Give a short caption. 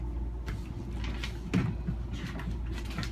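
Light scattered knocks and scrapes of a felt whiteboard eraser being handled against a whiteboard and its tray.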